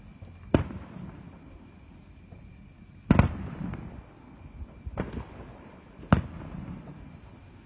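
Aerial fireworks bursting overhead: four sharp bangs one to three seconds apart, the loudest about three seconds in, each trailing off in a low rumbling echo.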